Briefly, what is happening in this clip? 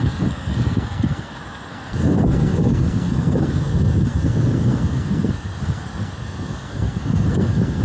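Gusty wind buffeting the phone's microphone in irregular low rumbles.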